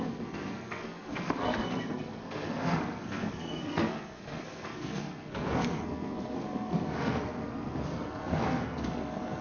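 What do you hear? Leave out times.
Fotopoulos seedling-tray transplanter running: a steady machine hum from the conveyor drive with irregular clacks and knocks of the mechanism.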